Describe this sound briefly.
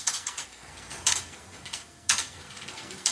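Typing on a computer keyboard.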